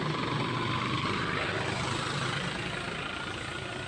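A motor vehicle passing along the street, its engine hum and road noise swelling about half a second in and fading away.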